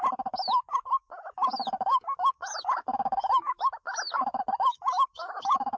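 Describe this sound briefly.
White-breasted waterhen chicks calling for their mother: dense runs of short repeated calls.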